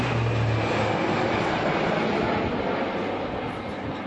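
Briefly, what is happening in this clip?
A formation of Pilatus PC-9/A single-engine turboprop trainers flying past overhead.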